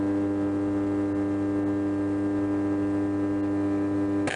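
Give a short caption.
Steady electrical mains hum, a low buzz with a ladder of overtones, from the switched-on welding machine idling after the arc has stopped. Six short sharp clicks and knocks come at intervals.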